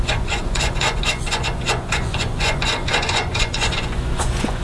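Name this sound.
ratchet wrench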